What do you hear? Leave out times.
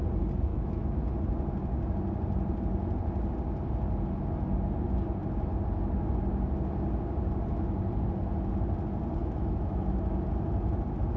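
Steady road and engine noise of a car cruising at highway speed, heard from inside the cabin: a low, even drone of tyres and engine with a faint steady hum in it.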